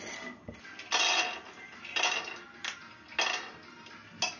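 Nuts being stirred and shifted around a frying pan with a wooden spatula: a series of short clattering and scraping sounds, the loudest about a second in.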